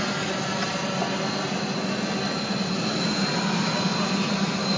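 Multirotor camera drone hovering: a steady propeller hum with a thin high whine that holds one pitch.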